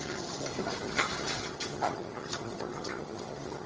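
Pages of a Bible being turned, a handful of short rustles over quiet room tone.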